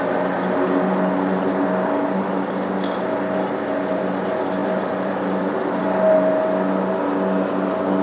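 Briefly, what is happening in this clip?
Small lawn mower engine running steadily under load while cutting grass, with the level swelling slightly a couple of times.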